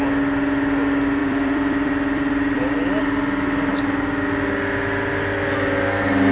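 Steady machine hum with a strong low droning tone and its overtones, broken by two short noisy bumps near the end.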